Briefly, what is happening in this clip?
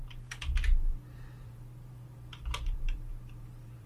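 Computer keyboard keys and mouse buttons clicking in small scattered clusters with pauses between, some strokes carrying a dull knock. A steady low electrical hum runs underneath.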